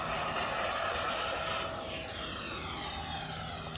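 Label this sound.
RC jet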